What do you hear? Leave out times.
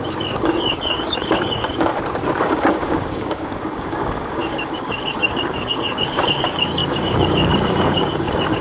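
Motorbike running over a rough, broken dirt road, with knocks and rattles from the bumps.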